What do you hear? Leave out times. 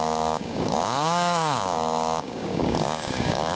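Small petrol chainsaw revved up and down over and over.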